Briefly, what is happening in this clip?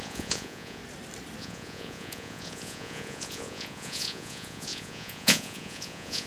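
Recurve bow shot.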